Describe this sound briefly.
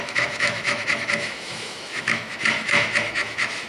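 Japanese ryoba handsaw cutting a cross-lap notch into a wooden tenon.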